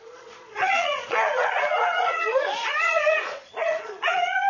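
Several dogs whining and yelping in excitement as they crowd around a person and jump up at him, their high-pitched calls overlapping almost without a break.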